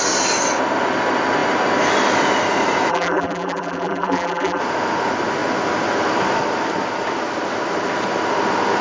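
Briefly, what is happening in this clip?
Steady whirring hum with constant tones from an ED79 electric locomotive standing at the platform with its equipment running.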